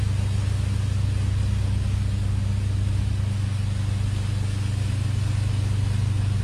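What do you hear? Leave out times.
A vessel's engine running with a steady low drone, under the hiss of water-cannon spray and churning sea.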